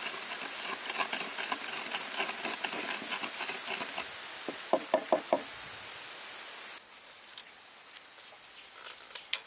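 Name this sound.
mortar and pestle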